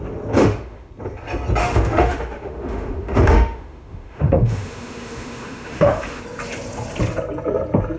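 Sharp metal knocks and clatter as a nonstick frying pan is handled at a stainless steel sink. About halfway through the tap runs for roughly three seconds over the pan, then is shut off.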